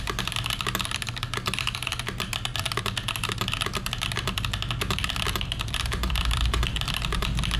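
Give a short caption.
Fast, continuous typing on an Exclusive E6.5 mechanical keyboard with lubed Boba U4T tactile switches on a brass plate in an O-ring mount, under GMK ABS keycaps.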